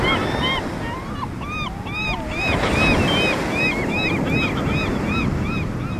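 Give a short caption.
A flock of birds calling, many short rising-and-falling honking calls overlapping, over a low steady rushing noise like surf.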